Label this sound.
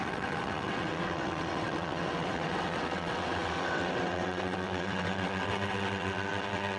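paramotor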